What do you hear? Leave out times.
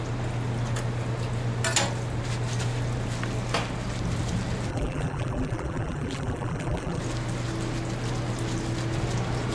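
Hotteok frying in shallow oil on a flat griddle: a steady sizzle over a low steady hum.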